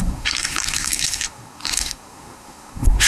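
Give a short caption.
A metal lipstick tube and a clear plastic lipstick mould being handled and fitted together by fingers in latex finger cots: a few short scrapes and clicks.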